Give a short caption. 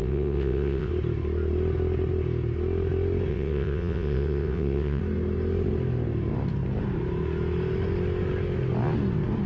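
Honda 70's small single-cylinder four-stroke engine running close by, its pitch wavering as the throttle is worked over rough going.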